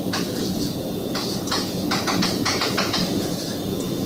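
Chalk writing on a blackboard: a run of quick, irregular, faint taps and short scratches as the chalk strikes and drags across the board.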